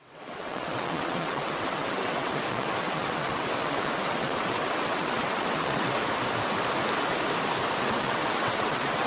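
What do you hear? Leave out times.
Fast-flowing mountain creek rushing steadily over a rocky bed.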